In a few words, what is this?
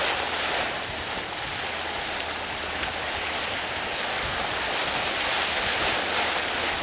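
boat engine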